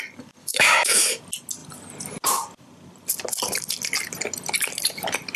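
Close-miked wet mouth sounds: many small saliva clicks and smacks from a closed-mouth chew, with two louder noisy bursts in the first half and a dense run of clicks in the second half.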